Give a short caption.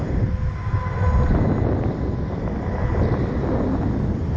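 Steady rush of wind buffeting the onboard camera's microphone as the Slingshot ride capsule swings through the air.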